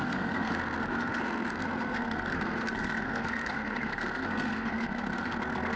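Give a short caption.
Enduro motorcycle engine, heard loud from on board the bike, running at a fairly steady note while riding a muddy trail, with many small knocks and rattles throughout from the rough ground.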